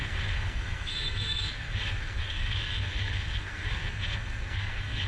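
Dense street traffic heard from a moving motorbike, with a steady low rumble throughout. About a second in, a vehicle horn gives a short high-pitched double beep.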